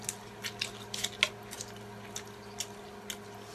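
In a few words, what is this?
cutlery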